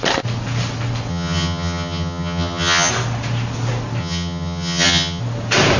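A sharp knock shortly after the start, then a steady low hum with a few soft thuds and rustles, one about halfway and two near the end.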